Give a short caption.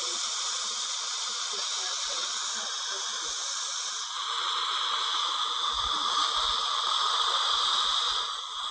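High-speed dental air-turbine handpiece with a long, narrow diamond bur running as a steady high hiss, trimming freshly bonded porcelain veneers on the lower front teeth.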